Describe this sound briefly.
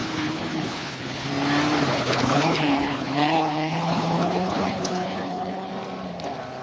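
Rally car engines revving hard as the cars drive through at speed, a Peugeot 206 among them. The pitch climbs through the gears, dropping briefly at each shift.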